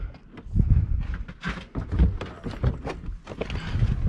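Irregular knocks, low thuds and scuffing from a handheld camera being carried and jostled as someone steps on dirt and climbs into an SUV.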